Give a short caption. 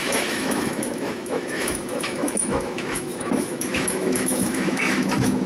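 English mastiff puppy faintly whimpering while it humps a plush rocking horse, with scattered short knocks and clicks as the horse's wooden rockers and the dog's feet shift.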